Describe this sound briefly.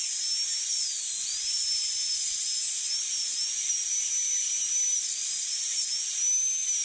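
Pneumatic air scribe working rock off an ammonite: a steady hiss with a high whine whose pitch wobbles up and down as the tip bears on the stone.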